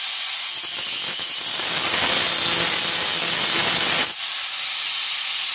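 Angle grinder with a thin cut-off disc cutting through an aluminium channel, a steady high hiss of the disc biting the metal. The cut sounds heavier from about a second in, then thins out just after four seconds as the disc breaks through.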